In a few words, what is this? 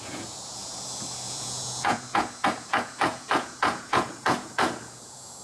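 hammer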